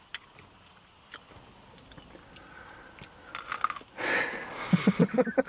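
A person chewing and crunching a snack bar, with soft scattered clicks at first and louder mouth and chewing noises over the last two seconds.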